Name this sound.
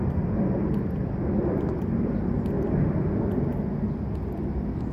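ambient noise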